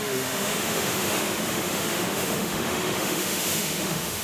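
Sea blowhole erupting: surging seawater forced up through the rock and thrown up as spray, a loud, steady rush of water noise that swells slightly at the start.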